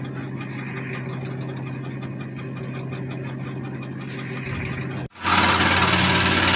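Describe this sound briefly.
Electric scroll saw running, its reciprocating blade cutting through a small block of wood with a steady hum.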